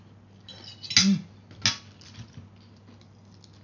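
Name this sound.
cutlery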